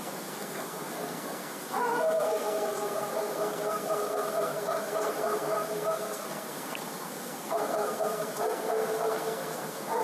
Lithuania, Utena, town park at winter
some dogs in the distance, and lonely passenger...